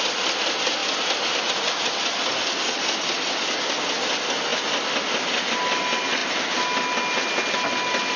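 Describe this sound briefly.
MBO K55/4-KTL paper folding machine running at speed: a steady, fast, even mechanical clatter from its feeder, rollers and folding section.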